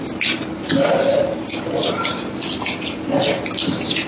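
Close-up eating sounds: chewing, and the wet squish of fingers mixing fried rice into Manchurian gravy, with small scattered clicks.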